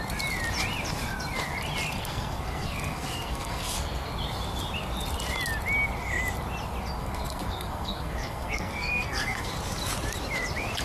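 Small birds chirping and twittering on and off over a steady low outdoor rumble, with a few faint clicks.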